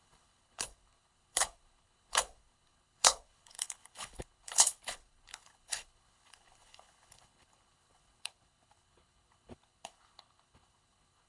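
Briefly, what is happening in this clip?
Thick blue slime being stretched and squeezed, giving crackling clicks and sharp pops in two bursts.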